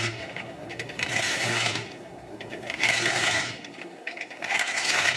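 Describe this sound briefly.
Small electric drum concrete mixer turning.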